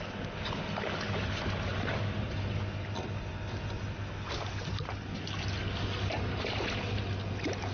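Boat motor running steadily at low speed with a constant low hum, with scattered small clicks and knocks.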